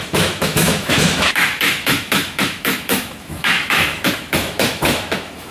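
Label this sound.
hammer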